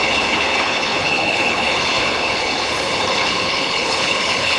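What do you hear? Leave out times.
Long container freight train rolling past close by at speed, wagon after wagon.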